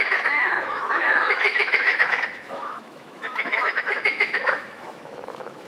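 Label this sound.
frog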